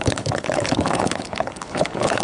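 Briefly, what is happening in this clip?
Snowstorm wind gusting, with a dense crackling patter, likely precipitation striking the camera.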